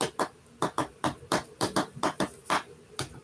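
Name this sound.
clicks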